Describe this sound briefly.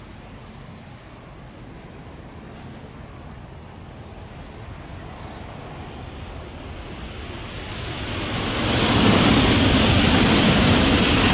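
Shinkansen bullet train passing at speed along a concrete viaduct.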